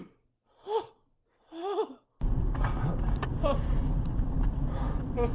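A man gasping in short, sharp breaths mixed with a little laughter. About two seconds in, a loud steady rumble of car interior and road noise from a dashcam cuts in suddenly, and a couple more gasps sound over it.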